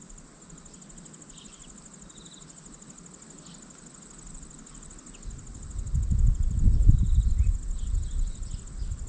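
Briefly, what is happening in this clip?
Steady high-pitched chirring of cicadas.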